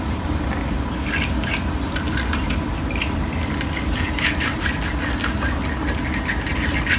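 Wire-bristle battery terminal cleaning brush scraping the inside of a corroded battery cable clamp in quick, repeated strokes, starting a little over half a second in, to clean the corrosion off the lead.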